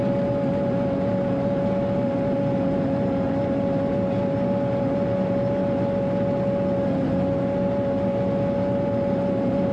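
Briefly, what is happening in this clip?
Caterpillar 140G motor grader's six-cylinder diesel running steadily as the grader works along a dirt road: a loud, even drone with a steady high whine over it.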